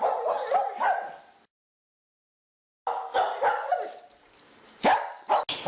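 A dog barking in quick, short, repeated barks. The sound cuts out completely for about a second and a half about one and a half seconds in, then the barking starts again.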